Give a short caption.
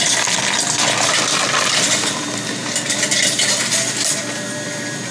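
Ice rattling into a cup at a soda fountain dispenser.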